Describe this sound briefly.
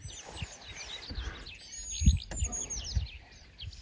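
Several wild birds singing, a busy chorus of short high chirps and trills.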